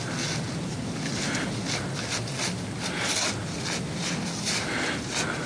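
Footsteps of a person walking on snowshoes through deep snow, a quick irregular run of soft steps packing down a trail.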